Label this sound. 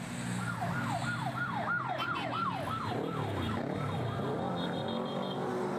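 vehicle convoy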